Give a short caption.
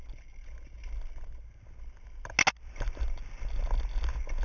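Mountain bike riding fast down a dirt trail: wind buffeting the helmet-mounted camera's microphone, with the tyres rolling over dirt and stones and the bike rattling.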